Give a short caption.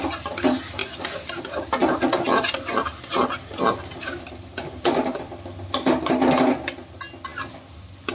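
Flat spatula stirring and scraping diced turnip in a desi-ghee masala in a coated kadhai, in clusters of quick scrape strokes with pauses between.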